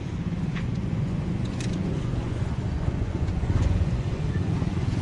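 Steady low rumble of motor traffic, with a few short sharp clicks as plastic lids are pressed onto plastic drink cups.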